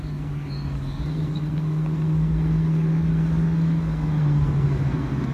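A passing engine's steady hum, growing louder and then dropping in pitch near the end as it goes by.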